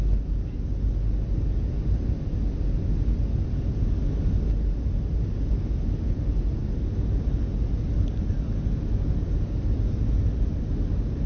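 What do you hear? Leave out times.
Cabin noise inside a Boeing 737-800 beside the wing: a steady low rumble as the jet rolls along the runway on the ground.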